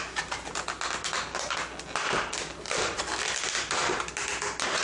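Clear plastic packaging crinkling and crackling in a dense run of quick clicks as a vinyl statue is worked out of it by hand.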